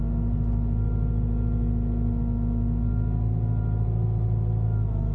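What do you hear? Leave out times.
Volvo EWR150E wheeled excavator's diesel engine running steadily.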